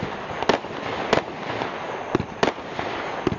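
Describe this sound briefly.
Total FX Trafalgar combined firework cake firing.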